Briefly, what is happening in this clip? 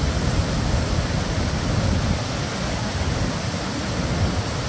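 Nugget Falls, a tall waterfall of glacier meltwater tumbling over rock tiers, rushing with a loud, steady roar.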